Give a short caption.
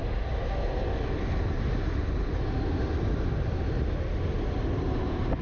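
Wind rushing over the microphone of a handlebar-mounted camera on a mountain bike rolling fast downhill on tarmac, a loud steady rumble.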